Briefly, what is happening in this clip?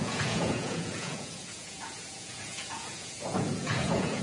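Automated hot-forging press line working in a regular cycle.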